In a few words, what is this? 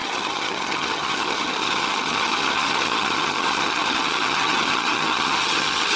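firework fountain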